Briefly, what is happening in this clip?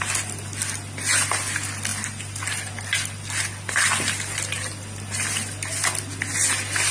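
A spoon stirring chicken pieces through a thick, wet marinade in a plastic bowl: irregular squelches with scrapes and light taps against the bowl. A steady low hum runs underneath.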